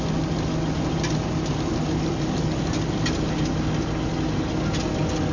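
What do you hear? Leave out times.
Kartar combine harvester at work in rice: a steady, loud diesel running note with the header's reel and cutter bar clattering, and many sharp clicks and crackles as the stalks are cut and fed in.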